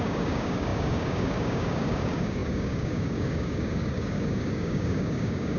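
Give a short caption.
Floodwater from a full reservoir pouring through its bellmouth overflow spillway (the 'plughole'): a loud, steady rush of churning water.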